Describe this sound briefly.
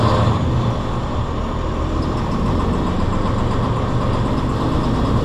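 Mercedes-Benz Citaro C2 city bus with its Voith automatic gearbox running.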